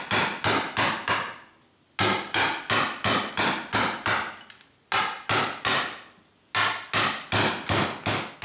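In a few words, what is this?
mallet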